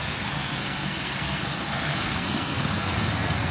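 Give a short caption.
Steam locomotive standing with steam up.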